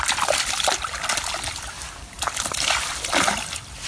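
A hooked fish thrashing and splashing at the water's surface as it is pulled out on a line, several separate splashes a fraction of a second to a second apart.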